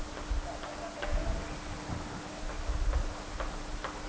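Chalk striking and scraping on a chalkboard as short dashes of a vertical line are drawn: faint, irregular ticks about every half second.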